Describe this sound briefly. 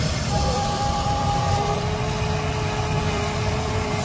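Huina radio-controlled toy excavator's electric motors and gearboxes whirring steadily as the boom and bucket move through mud, with a few brief whines at different pitches as different motions run.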